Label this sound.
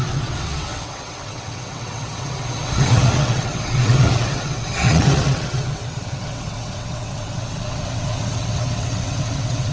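car engine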